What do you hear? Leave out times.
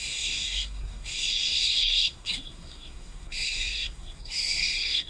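A fledgling starling begging from its parent.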